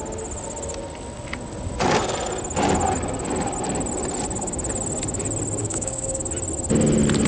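Open-field ambience with a steady high-pitched insect buzz and low wind rumble, broken by a short burst of noise about one and a half seconds in. In the last second the gasoline engine of the model plane (a DLE 61cc) comes in loud and close, picked up by the camera mounted on the plane.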